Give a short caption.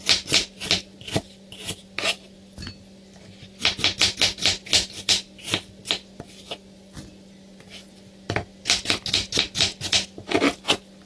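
Small kitchen knife slicing peeled apples on a plastic cutting board.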